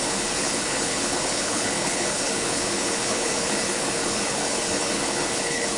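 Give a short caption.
Small bench grinder fitted with a buffing wheel, running steadily while an aluminium motorcycle part is pressed against the spinning wheel to polish it. The owner finds the grinder underpowered for this buffing work.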